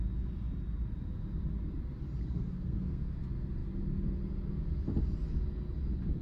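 Steady low rumble of a moving train heard from inside a passenger carriage, with a couple of faint knocks about four and a half and five and a half seconds in.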